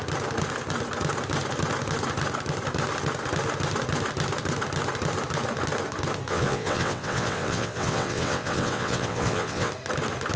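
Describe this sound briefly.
Speed bag being punched without a break: a rapid, steady rattle of the leather bag rebounding against its platform.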